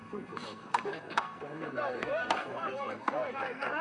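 Sharp smacks of a small rubber handball struck by bare hands and bouncing off the concrete wall and court during a rally. There are three: two close together about a second in, and another about a second later.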